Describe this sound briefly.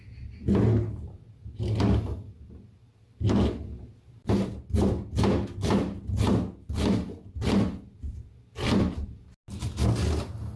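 Kitchen knife chopping down onto a plastic cutting board, slicing enoki mushrooms and rolled fish cake.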